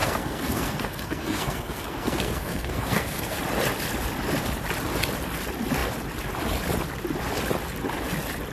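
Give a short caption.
Wind buffeting the microphone over the wash of a calm sea, a steady rumbling noise broken by frequent small crackles.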